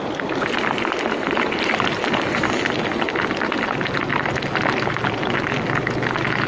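Pig ears frying in hot oil in a small pan over a wood fire, sizzling with a dense, irregular crackle and spatter.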